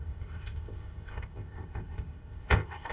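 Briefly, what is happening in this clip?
Scattered sharp metal clicks and taps as a rear brake-line retaining clip is worked loose from its frame bracket by hand.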